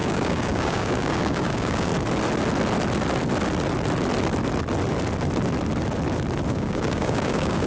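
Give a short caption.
Wind rushing and buffeting across the camera microphone in a moving car, over steady road and engine noise. It is loud and unbroken, with constant small gusts.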